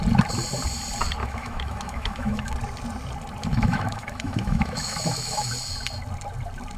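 Scuba divers breathing underwater, heard muffled through a camera housing: gurgling and rumbling of exhaled bubbles, with scattered small clicks. A regulator gives two hissing inhalations, about half a second in and again about four and a half seconds in.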